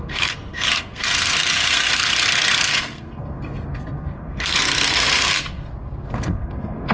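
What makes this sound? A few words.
impact wrench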